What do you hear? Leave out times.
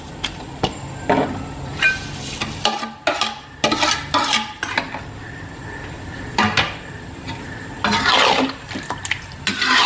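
A metal ladle scraping and clinking against a wok as tripe is stirred in its spiced broth, in repeated strokes with sharp knocks in between.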